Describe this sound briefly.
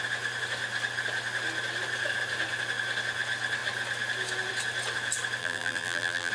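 Electric stand mixer motor running at a steady speed, a continuous high whine over a low hum.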